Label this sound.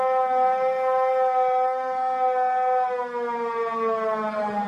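siren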